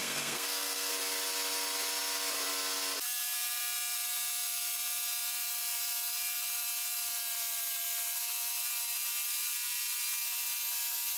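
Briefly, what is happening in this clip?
Electric jigsaw running as it cuts a 45-degree bevel around the edge of a thick wooden circle: a steady motor whine whose pitch steps up and down a few times.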